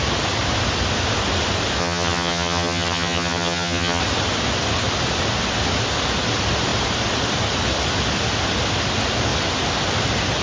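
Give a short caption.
Steady rush of stream water spilling over rocks, an even unbroken noise throughout.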